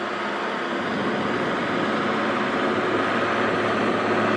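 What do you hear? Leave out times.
Road traffic at a hairpin bend: the engines of buses and trucks running as they take the turn.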